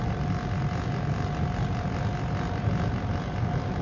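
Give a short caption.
Bombardier T1 subway train running through a tunnel, heard from inside the train: a steady rumble of wheels on rail with a thin, steady whine above it.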